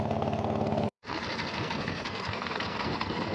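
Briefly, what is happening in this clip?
Small motorboat's engine running steadily under way, a constant hum of even tones with water rushing past the hull.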